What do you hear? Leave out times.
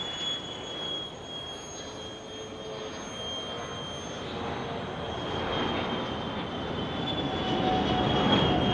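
Beriev Be-200 amphibian's two D-436TP turbofans at takeoff power as it rolls, lifts off and climbs overhead.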